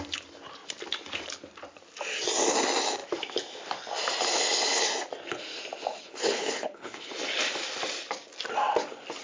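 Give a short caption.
Two people eating instant noodles fast from paper cups: noodles slurped in.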